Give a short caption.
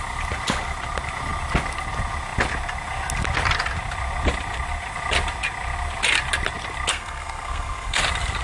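Dry reeds snapping and cracking in a reed-bed fire.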